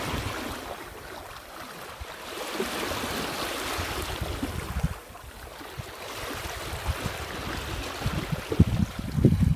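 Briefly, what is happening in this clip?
Water swishing and gurgling along a sailboat's hull as it sails slowly, about three knots.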